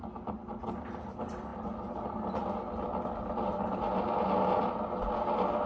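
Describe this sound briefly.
Single-serve pod coffee maker preheating its water.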